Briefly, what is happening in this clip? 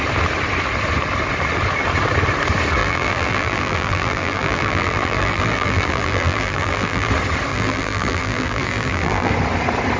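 Steady wind noise on the microphone mixed with the rumble of bicycle tyres on asphalt, during a fast downhill coast.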